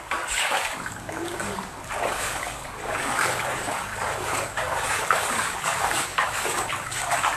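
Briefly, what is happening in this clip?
Shallow floodwater splashing and sloshing as bare feet wade through it, in irregular bursts that come and go.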